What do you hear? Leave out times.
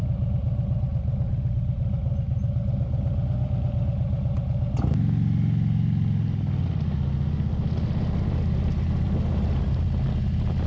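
Motorcycle engine running at low speed.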